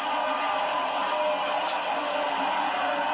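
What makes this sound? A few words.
bench grinder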